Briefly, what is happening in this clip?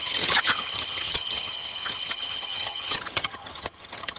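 Scissors cutting through corrugated cardboard.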